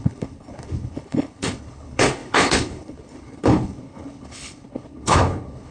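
Irregular sharp taps and knocks, about half a dozen starting around one and a half seconds in, as a hand pats and turns a spinach paratha on an iron tawa.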